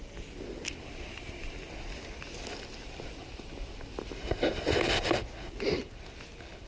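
Close rustling and crackling handling noise from the angler's movements right at the microphone, with one sharp click about half a second in and a louder spell of crackling a little past halfway.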